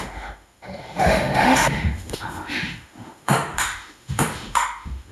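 A table-tennis rally in the second half: a run of sharp clicks, about two a second, as the ball strikes the table and paddles. Before it, about a second in, a short stretch of muffled noise.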